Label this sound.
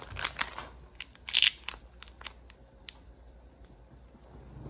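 plastic packaging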